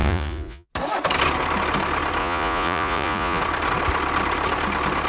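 A small motor runs steadily with an even, buzzing drone, switching on abruptly about a second in after a short break. A loud low rumble fades out just before the break.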